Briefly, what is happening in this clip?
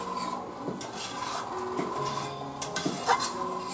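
A long metal spatula scraping and knocking against the inside of a large iron kadai as it stirs thin chicken curry.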